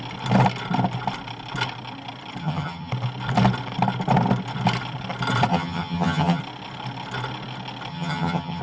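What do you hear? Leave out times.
Wind and rolling noise on a bike-mounted camera while cycling.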